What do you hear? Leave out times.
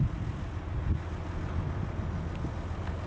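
Steady low rumble of distant engines, with wind buffeting the microphone and a few soft low thumps.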